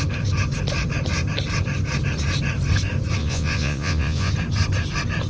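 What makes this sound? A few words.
dog panting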